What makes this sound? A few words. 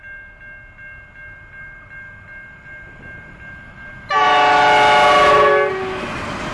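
freight train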